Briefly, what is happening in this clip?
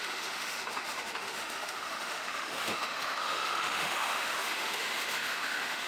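Vintage Lionel Cannonball toy train running laps of a small loop of metal track.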